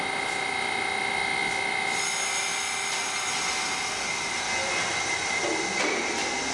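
R-68 subway train with its doors shut, its equipment giving a steady electrical hum and whine. It begins to pull out about five seconds in.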